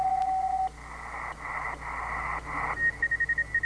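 Receiver audio from a CB radio converted to the 20-metre ham band, being tuned down the band: a steady whistle for the first second, then patchy hiss, then from about three seconds in a Morse code signal beeping in short on-off tones.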